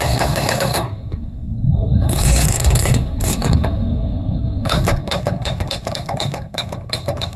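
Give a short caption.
Royal Standard manual typewriter being typed on.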